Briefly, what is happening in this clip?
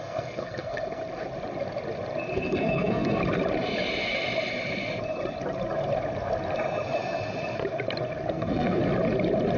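Scuba diver breathing through a regulator, heard underwater.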